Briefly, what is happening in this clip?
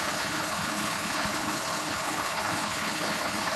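Small CNC woodturning lathe running its automatic cycle.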